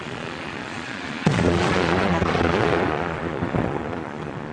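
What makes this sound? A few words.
fireworks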